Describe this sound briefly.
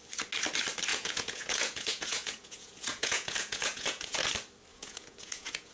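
Tarot cards being shuffled and handled in bursts of rapid, crackly flicking.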